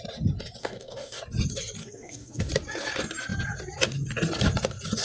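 Plastic holster cut from an oil bottle handled on a table, with its rubber strap and metal ring: irregular knocks, rustles and scrapes. A thin, high, steady whine starts about one and a half seconds in.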